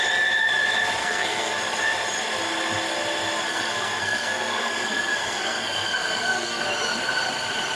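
Preethi mixer grinder running steadily, kneading bun dough in its jar: an even motor whine with a few high tones that waver slightly.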